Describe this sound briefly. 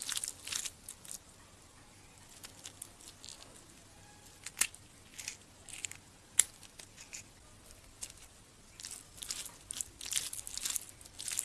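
Fingers squishing and crumbling soft, starchy rice and crushing a roasted dried red chilli into it, heard close up as a run of short crackly, rustling strokes.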